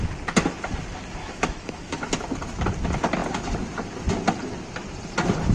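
Rain falling, with many irregular sharp taps scattered through it.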